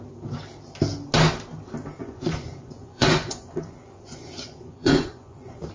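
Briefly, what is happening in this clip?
Raw marinated chicken drumsticks being placed into a stainless wire rotisserie spit basket that rests in a metal roasting tray: about five short knocks and clinks.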